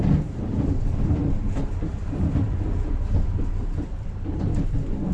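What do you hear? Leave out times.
Steady low rumble of a moving tram heard from inside the car.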